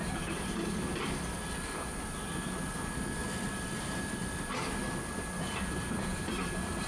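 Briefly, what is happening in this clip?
Freight train cars, covered hoppers and tank cars, rolling past with a steady rumble of steel wheels on the rails. Scattered clicks and clanks run through it as the wheels cross rail joints.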